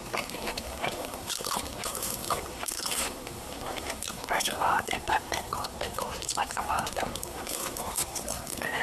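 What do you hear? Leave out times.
A person chewing and biting a cheeseburger and fries close to the microphone: continuous wet, sticky mouth sounds with many irregular clicks and soft crunches.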